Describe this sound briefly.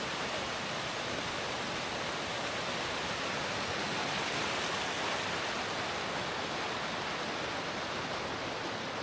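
Small waterfall and creek cascading over boulders.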